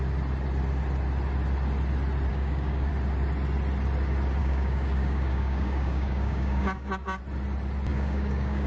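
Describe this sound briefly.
Heavy-haul trucks' diesel engines running in a steady low drone as the convoy moves.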